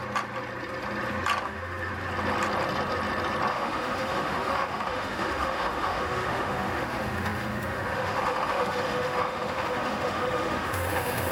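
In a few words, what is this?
drill press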